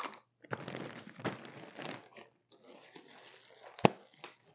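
Clear plastic zip-top bags crinkling and rustling as whole spices (cinnamon sticks, allspice berries) are handled and dropped into them, with a few sharp taps, the loudest about four seconds in.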